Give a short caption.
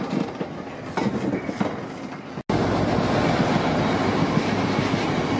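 Freight train tank wagons rolling past, their wheels clattering over rail joints.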